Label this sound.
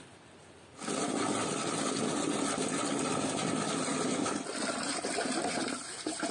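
water tap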